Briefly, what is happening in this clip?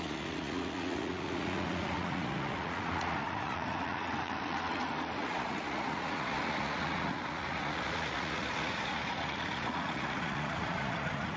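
Classic cars, among them Morris Minors, driving past one after another at low speed, their engine notes rising and falling as each passes.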